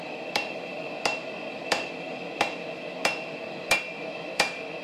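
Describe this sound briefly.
Hammer blows on a red-hot railroad spike on a steel anvil, fullering under the spike's head.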